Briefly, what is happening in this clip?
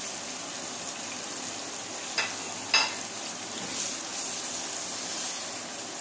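Chicken pieces sizzling steadily in hot oil in a wok.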